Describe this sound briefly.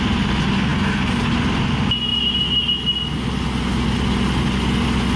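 Horizontal drilling rig's engine running steadily while it pushes the drill rod into the ground, with road traffic passing and a few short horn toots.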